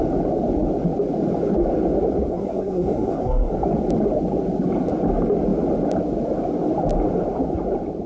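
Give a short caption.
Loud, muffled rushing noise with no clear pitch, in the manner of water heard from below the surface.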